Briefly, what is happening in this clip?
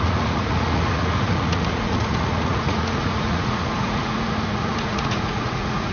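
Steady road noise from inside a moving car: a low engine hum under the wash of tyres on wet pavement.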